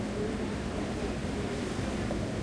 Medellin Metro Busy Frequent Walla Stereo
Ambience and walla from a Medellin's metro station with frequent trains passing by Stereo. Recorded with Zoom H3-VR.
Crowd, Walla, Waiting-Subway, Busy-Subway, Ambience, Metro